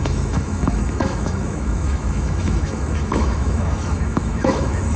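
Tennis ball struck and bouncing in a rally: sharp single knocks a second or two apart, the loudest near the end, over a steady high-pitched insect chirring.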